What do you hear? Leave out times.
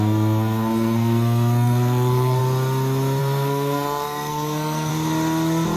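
Supercharged 1995 Mazda Miata's 1.8-litre four-cylinder engine under load on a chassis dyno.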